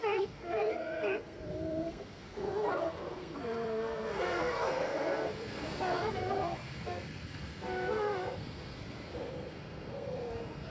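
Several sea lions barking and calling, their calls overlapping one another, over a steady wash of ocean surf.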